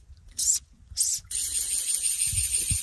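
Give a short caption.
A fly reel's ratchet buzzing as a hooked trout is played. It comes in several short bursts.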